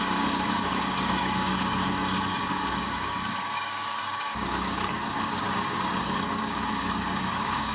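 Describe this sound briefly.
Drill press running as a twist bit drills out a rivet in a brass bottle corker's hinge, a steady motor and cutting noise whose low end wavers with the feed pressure. It cuts off abruptly.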